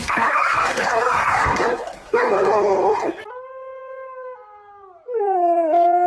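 A dog barking loudly and excitedly, then a husky howling: two long howls, the second much louder, sliding up before holding steady.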